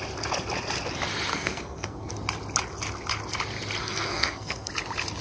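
Water sloshing and trickling, with scattered light clicks.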